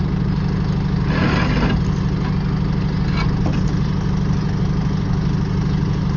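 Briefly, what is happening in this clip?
Truck diesel engine idling steadily, with a few knocks and a scrape from concrete blocks being unloaded.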